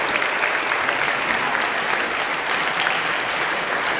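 Spectators applauding steadily.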